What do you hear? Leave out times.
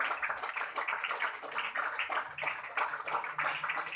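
A large group clapping continuously in a steady, fast, even beat of hand claps.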